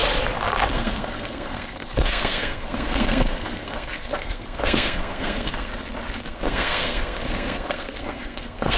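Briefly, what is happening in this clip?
Hands squeezing and crushing loose gym chalk powder and clumps in a tub: soft crunching and crackling.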